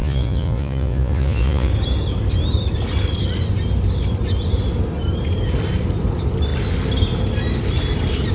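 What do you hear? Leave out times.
Birds chirping and calling over a steady low rumble, with short soft clicks of small waves lapping at a pebble shore.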